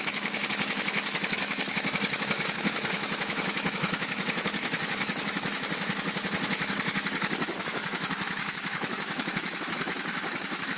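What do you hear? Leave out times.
Small fishing boat's stern-mounted engine running steadily under way, with a fast, even beat.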